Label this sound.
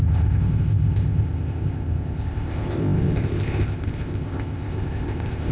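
bus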